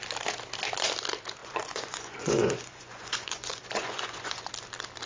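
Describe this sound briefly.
Clear plastic shrink-wrap being peeled and torn off a DVD case, crinkling and crackling irregularly with sharp clicks.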